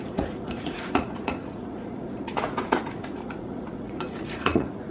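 A plastic serving spoon scraping and knocking against a glass mixing bowl and a plastic container as a thick, seedy suet mixture is scooped and packed. The clicks and scrapes come at irregular intervals.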